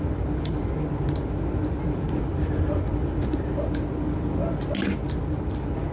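Eating sounds from a cake mukbang: faint, scattered mouth clicks while chewing, with one short, loud burst about four and a half seconds in.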